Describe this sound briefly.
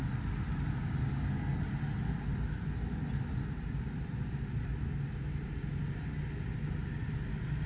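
Road traffic on a wide multi-lane highway.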